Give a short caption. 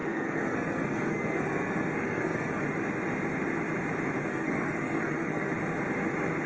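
Steady jet engine and airflow noise of a Boeing 777-300 on its landing approach, heard inside the passenger cabin. The noise holds an even level and pitch throughout.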